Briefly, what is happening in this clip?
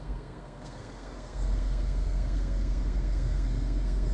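2018 Mini Cooper D's three-cylinder diesel engine idling, heard from inside the cabin as a low rumble.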